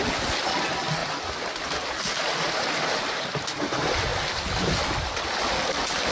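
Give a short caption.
Muddy water splashing and sloshing as African elephants wade and wallow in a waterhole, with wind buffeting the microphone in irregular low gusts.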